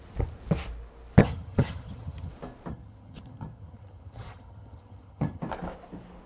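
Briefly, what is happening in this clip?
Scattered knocks and taps of handling, a few separate clicks.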